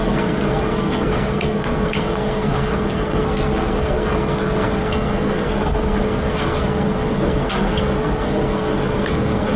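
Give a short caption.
Eating by hand: scattered soft clicks and smacks from fingers picking meat off a chicken bone in curry on a plate and from chewing, over a steady low background hum.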